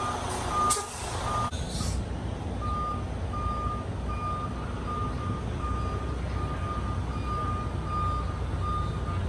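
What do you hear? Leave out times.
A truck's reversing alarm beeping at regular intervals on one steady pitch, over the low rumble of the truck's engine.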